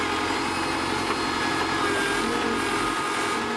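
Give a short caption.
Tafe tractor's diesel engine running steadily, powering a rear-mounted backhoe as it digs soil.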